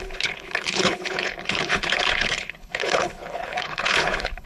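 A spoon stirring mussels in their shells through tomato pasta sauce in a cooking pot, the shells clicking and clattering irregularly against each other and the pot.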